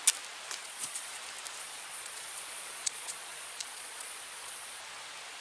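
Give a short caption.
Small fire crackling in a wooden Swedish torch as its resin burns.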